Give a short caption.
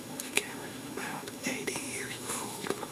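Soft whispering.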